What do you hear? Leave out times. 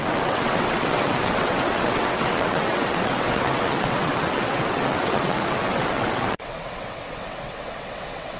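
Fast river rapids rushing over rocks in a steady rush of white water.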